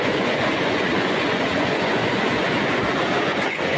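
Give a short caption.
Steady rush of a stony river, water flowing over rocks.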